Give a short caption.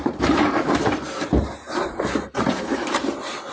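Cardboard box being opened by hand: the lid and flaps scraping and rustling.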